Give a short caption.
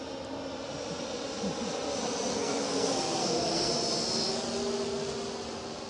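Radio-controlled ESM DHC-2 Beaver scale model plane flying past.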